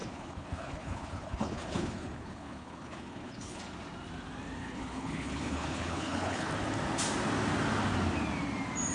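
Garbage truck's diesel engine coming closer and growing louder along the wet street. Its engine pitch rises and then eases off as it draws near.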